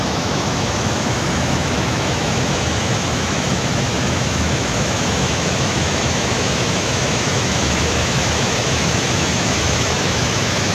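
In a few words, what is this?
stream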